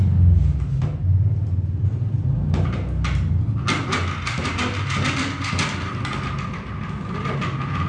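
Hand-cranked electromagnetic induction demonstration model being worked by hand. It knocks a few times, then from about three and a half seconds in it is turned, giving a fast rattling clatter with a steady high whine.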